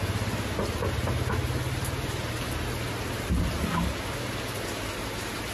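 Steady rain, with four quick knuckle knocks on a door about half a second in, followed by two dull thuds a couple of seconds later.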